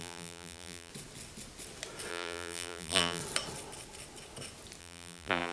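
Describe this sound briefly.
Soft nylon brush scrubbing moss off a small bonsai trunk in faint, light scratching strokes.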